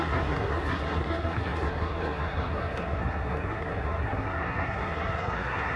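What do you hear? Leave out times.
Amtrak passenger cars rolling past and away on the rails.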